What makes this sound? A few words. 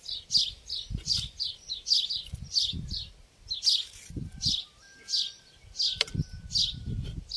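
bird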